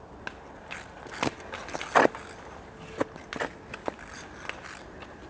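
Ice skate blades scraping and clicking on rough natural ice in short, irregular strokes, a child's halting strides, with the loudest scrape a little past the middle.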